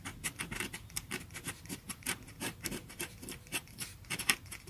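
Steel dip-pen nib scratching over textured, hanji-like Doosung Inuiyeji Gureum 120 g paper while writing Korean letters: a faint, irregular run of short scratchy pen strokes. The paper's surface gives the nib a gritty, catching feel.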